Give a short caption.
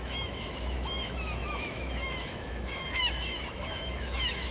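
Birds calling: many short, overlapping chirps and honks that glide up and down in pitch, over a steady low rumble.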